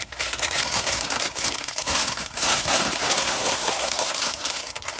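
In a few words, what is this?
paper bag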